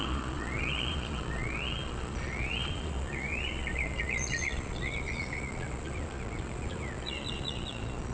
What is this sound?
Soundscapes > Urban
AMBSubn-Summer coastal island residential street, birdsong, traffic, wind, 1030AM QCF Gulf Shores Alabama Zoom F3 with Rode M5
Mid-morning residential street on coastal Alabama island. passing traffic, wind, birds, 10:30AM
field-recording, neighborhood, summer, traffic